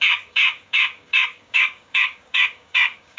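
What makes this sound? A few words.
bulbul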